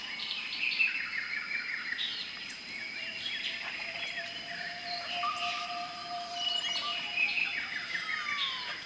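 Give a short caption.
Tropical forest ambience: many birds calling at once, their chirps, whistles and falling notes overlapping over a steady high-pitched tone.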